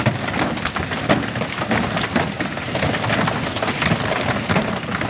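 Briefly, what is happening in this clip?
Pole-and-line tuna fishing from a wooden boat: a dense, steady rain-like patter of water splashing, full of sharp slaps and knocks as tuna are swung aboard and hit the wooden deck.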